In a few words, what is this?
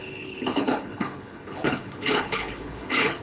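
spoon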